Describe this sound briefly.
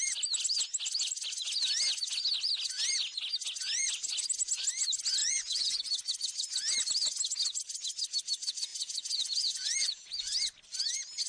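A bird-trapping lure call: dense, continuous high-pitched bird chirping and twittering.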